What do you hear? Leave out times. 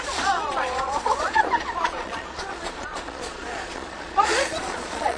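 High-pitched children's voices calling and squealing without clear words.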